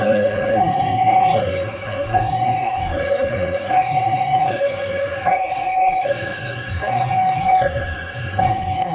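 Two-tone hi-low siren, switching between a higher and a lower steady tone just under a second each, repeating evenly, over a low traffic rumble.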